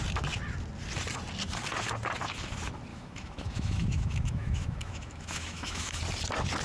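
A folded paper quick start guide rustling and crackling as it is opened out and handled, in bursts that are loudest near the end, over a low rumble.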